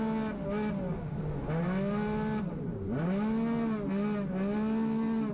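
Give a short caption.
Arctic Cat side-by-side race car's engine heard from inside the cab, running flat out at a steady high pitch.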